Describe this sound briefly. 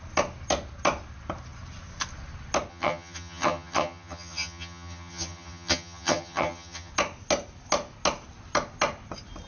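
Butcher's cleaver chopping a chicken on a wooden log chopping block.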